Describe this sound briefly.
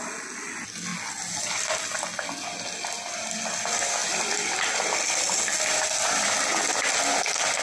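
Chekkalu, flat rice-flour crackers, deep-frying in hot oil in a kadai.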